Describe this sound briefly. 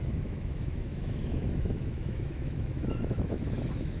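Street ambience of road traffic passing along a city avenue, with wind rumbling on the microphone.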